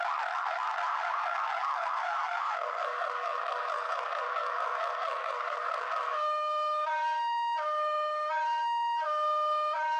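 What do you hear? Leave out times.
Viper car alarm siren in full panic mode, cycling through its tones. It starts with repeated falling chirps.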